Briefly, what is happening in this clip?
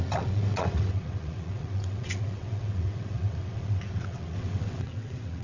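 Meat being stir-fried in a black wok on a gas burner: a long metal spatula clinks and knocks against the pan a few times over a steady low kitchen hum.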